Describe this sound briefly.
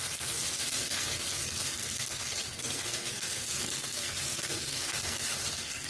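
Fried onions and ginger-garlic paste sizzling in oil in a kadai, with a metal spatula scraping and clicking against the pan.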